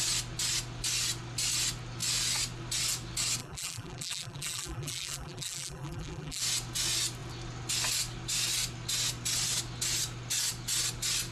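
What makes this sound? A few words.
aerosol spray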